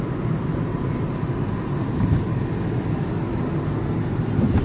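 Steady low rumble of a car on the move, heard from inside the cabin: road and engine noise, with a light knock about four and a half seconds in.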